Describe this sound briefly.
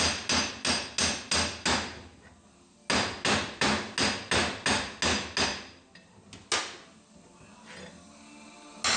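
Hand hammer striking the steel rod-end parts of an Allis-Chalmers loader hydraulic cylinder with ringing metallic blows, to drive out a tight rod and gland.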